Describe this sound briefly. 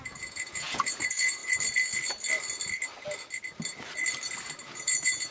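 Water sloshing and splashing against an inflatable boat's tube as a big wels catfish is brought alongside and gripped by hand.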